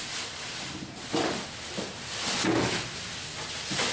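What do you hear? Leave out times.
Plastic wrap rustling and the microwave oven scraping against its cardboard box and styrofoam packing as it is lifted out, with a few knocks.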